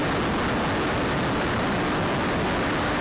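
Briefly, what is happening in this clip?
Wind roaring over the onboard camera of an AXN Floater Jet RC plane in a fast descent.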